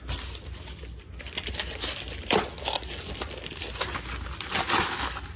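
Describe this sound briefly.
Packaging being handled: a plastic bag crinkling and a small cardboard box rustling as a battery is unpacked, with scattered light clicks and knocks.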